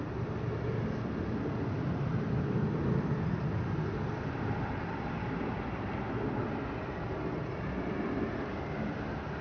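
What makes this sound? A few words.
ambient rumble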